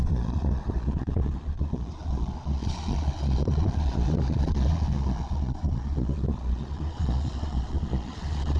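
Wind buffeting a phone microphone in gusts, over the wash of choppy surf breaking on a sandy shore.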